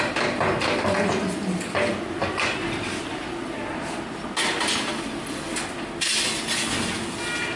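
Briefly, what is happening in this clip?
The door of a MELAG Melatronic 23 benchtop autoclave is unlatched and swung open, and the metal ampoule tray slides out of the chamber.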